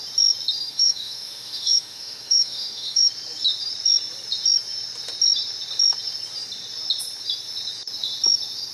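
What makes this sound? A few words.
insects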